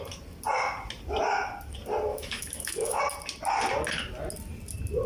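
A dog barking repeatedly, short barks about one to two a second.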